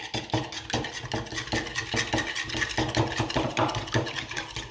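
Wire balloon whisk beating eggs and milk into an egg wash in a bowl: a quick, even run of clicking strokes of the wires against the bowl.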